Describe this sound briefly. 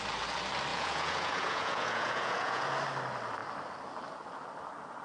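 A road vehicle driving past.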